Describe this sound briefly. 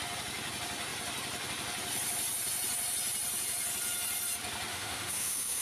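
Vertical band sawmill cutting a log into planks.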